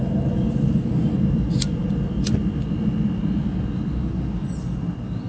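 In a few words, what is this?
kerosene stove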